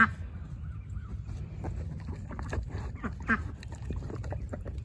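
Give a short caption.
Domestic ducks quacking.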